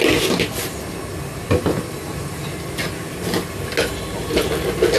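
Scattered short pops and crackles from hot soybean oil in a pressure-cooker pot holding sliced onions and bay leaves, several irregular clicks over a faint background hiss, the sharpest just after the start.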